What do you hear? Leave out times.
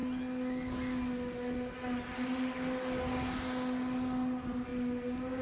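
Steady machine hum holding one constant pitch with a stack of overtones.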